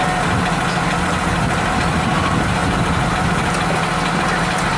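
A large engine idling steadily, a low even hum.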